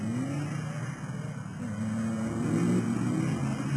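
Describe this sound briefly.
Land Rover 90 off-road competition vehicle's engine revving hard and repeatedly, its pitch rising and falling, under heavy load as it claws through deep mud.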